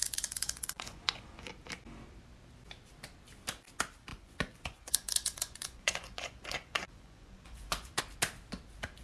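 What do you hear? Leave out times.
Skincare bottles, caps and applicators being handled and used: repeated small clicks and taps, with a few short hissing or rubbing bursts.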